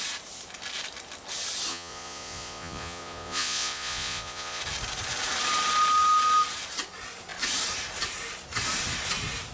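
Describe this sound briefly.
Upright steam engine being run on low boiler pressure.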